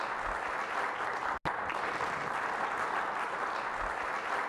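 Audience applauding steadily, with a split-second dropout about one and a half seconds in.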